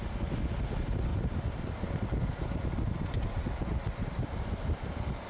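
Low, steady rumble of a moving vehicle on the road, with wind buffeting the microphone so the loudness flutters quickly.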